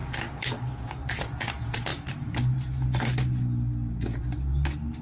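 A deck of oracle cards being shuffled by hand: a stream of quick, irregular card clicks and flicks.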